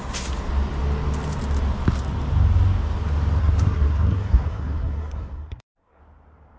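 Low rumble of a motor vehicle engine with a few light clicks over it. It eases a little, then cuts off abruptly about five and a half seconds in, leaving faint background.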